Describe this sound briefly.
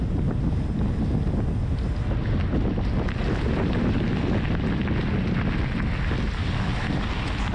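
Steady wind rushing over the microphone of a camera on a moving mountain bike, over the rolling of its tyres.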